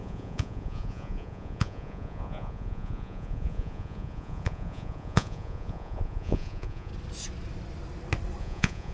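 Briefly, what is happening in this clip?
Volleyball rally on grass: a series of sharp, irregularly spaced slaps of hands and arms striking the ball. Players' voices call out now and then over a steady low rumble.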